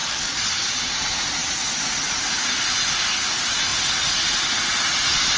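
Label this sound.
steam locomotive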